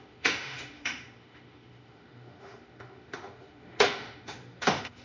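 A cat pawing at a toilet-paper roll and small objects on a tiled ledge: a series of short rustles and knocks, about eight of them, the loudest about three and a half seconds in.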